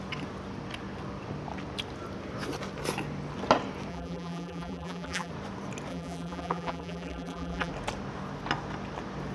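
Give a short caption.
A person eating: faint chewing and biting, with scattered small clicks and taps of utensils against dishes over a low steady hum.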